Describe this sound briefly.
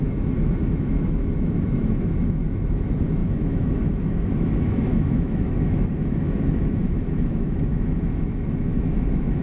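Cabin noise of an Airbus A300 taxiing after landing: a steady low rumble from the jet engines and rolling wheels, heard inside the cabin, with a faint thin whine above it.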